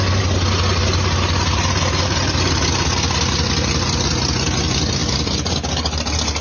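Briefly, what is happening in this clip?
Drag race car engine idling loudly close by, a deep steady note.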